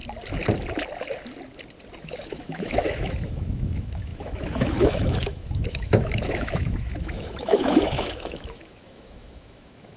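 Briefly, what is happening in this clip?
Canoe paddle strokes in calm creek water.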